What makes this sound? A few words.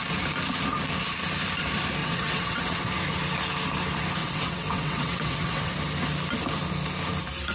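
frying food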